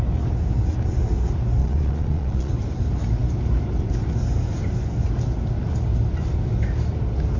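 Steady low rumble of outdoor urban background noise, with no distinct event standing out.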